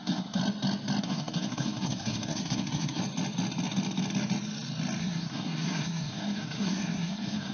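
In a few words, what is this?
engine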